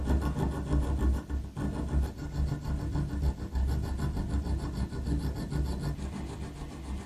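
Steel being worked by hand with an abrasive tool: a steady run of fast scraping strokes that stops briefly a little over a second in, then carries on.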